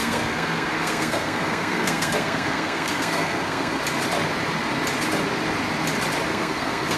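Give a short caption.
Rebuilt Turing bombe code-breaking machine.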